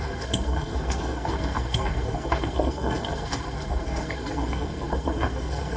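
Pot of Japanese instant noodles boiling softly in water, with a few light clicks of a utensil against the pot as the noodles are lifted and stirred, over a steady low hum.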